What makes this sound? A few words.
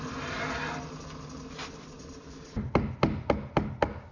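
hammer and chisel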